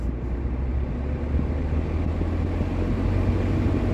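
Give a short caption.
Late-1950s Sears Homart 20-inch box fan (model 480-9360-6) starting up on high speed. The rush of air from its spinning blades grows steadily louder and brighter as the motor comes up to speed.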